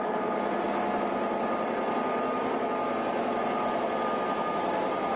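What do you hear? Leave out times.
EWS Class 67 diesel-electric locomotive, its two-stroke V12 engine running under power at close range.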